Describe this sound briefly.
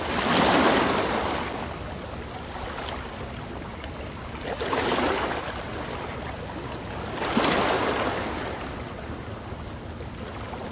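Small waves washing up on a sandy beach.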